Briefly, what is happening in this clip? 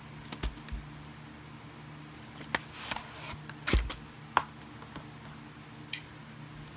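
Plastic VHS cassettes and their case being handled and set down: scattered irregular clicks, taps and knocks, some in quick clusters, over a faint steady hum.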